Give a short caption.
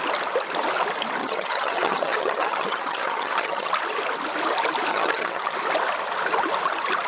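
River flowing: a steady, even sound of running water.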